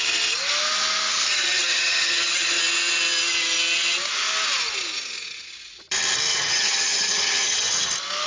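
Angle grinder with a cut-off disc cutting through steel plate: the motor spins up and its whine sags as the disc bites, then winds down with a falling pitch about halfway through. After a brief break a second cut follows, the pitch dipping under load and picking up again.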